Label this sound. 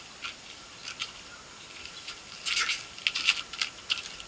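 footsteps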